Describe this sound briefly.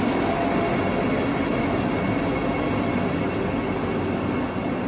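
Vande Bharat Express electric train-set running past along a station platform: steady wheel-on-rail and running noise from the moving coaches.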